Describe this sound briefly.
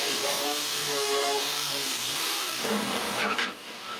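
Angle grinder running against a steel plate, grinding its surface.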